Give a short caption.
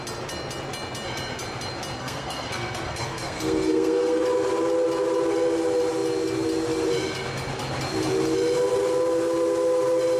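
Valley Railroad No. 40, a 1920 ALCO 2-8-2 Mikado steam locomotive, approaching and growing steadily louder over a rapid, even ringing from the crossing's warning bell.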